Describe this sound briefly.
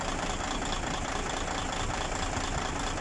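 Mercedes-Benz truck diesel engine idling steadily.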